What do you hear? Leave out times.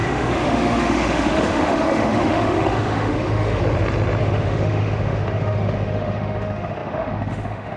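Military helicopter running loudly and steadily overhead, its rotor noise sweeping slowly up and down in pitch as it moves.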